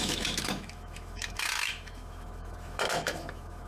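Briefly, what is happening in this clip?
Small hard objects being handled on a workbench.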